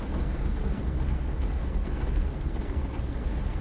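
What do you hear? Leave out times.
Suzuki Jimny driving slowly along a dirt track: a steady low engine rumble with tyre and body noise, a few faint knocks here and there.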